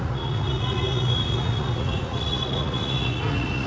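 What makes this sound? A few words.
diesel locomotive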